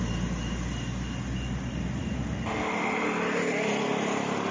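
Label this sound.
vehicle engine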